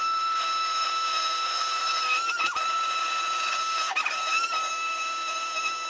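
Handheld stick blender running in a pot of liquid soap batter, a steady high-pitched motor whine that wobbles briefly in pitch a few times as the blade works the thickening mix. The batter has reached trace.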